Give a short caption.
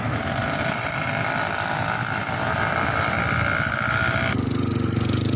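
Street traffic: car and motorcycle engines passing on a paved street.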